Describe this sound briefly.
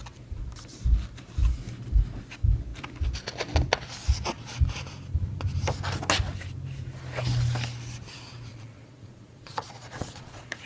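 Paper pages of a large book being handled and turned by hand: rubbing and rustling as the palm slides over the paper.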